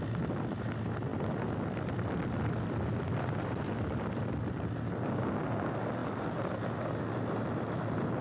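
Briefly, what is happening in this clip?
Engine of a moving vehicle running steadily at road speed, a low hum under continuous wind and road noise.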